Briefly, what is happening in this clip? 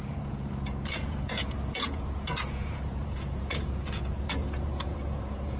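Metal fork clicking and scraping against a small metal frying pan as spaghetti and pepperoni are tossed.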